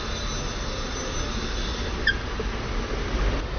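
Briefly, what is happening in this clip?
Escalator running.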